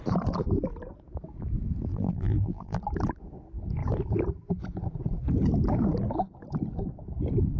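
Seawater sloshing and gurgling against a camera held at and under the surface, heard muffled and low, in irregular surges with splashes.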